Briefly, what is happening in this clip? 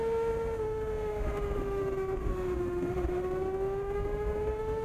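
Honda CBR600 F4i inline-four engine under way, its note rising and falling gently with the throttle, under a heavy rush of wind noise.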